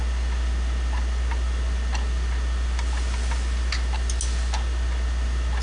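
Steady low hum with faint ticking about once a second, and two sharper clicks a little past three and a half seconds in.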